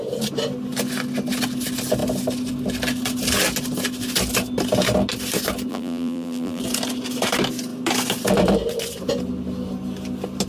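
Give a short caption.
A large framed mirror being lifted onto two wall screws and adjusted: irregular knocks, taps and scrapes of the frame against the wall. A steady low tone runs underneath and changes pitch a few times.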